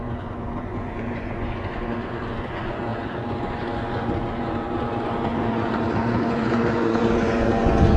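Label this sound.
jet ski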